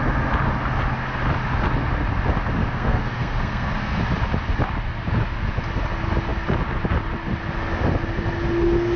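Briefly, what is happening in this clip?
BMW 330e Touring driving on the open road: steady road and wind noise, with the hum of its 2.0-litre turbocharged four-cylinder petrol engine coming and going underneath.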